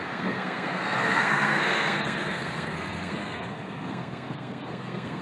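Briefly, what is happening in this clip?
Truck horns sounding in a series of short toots.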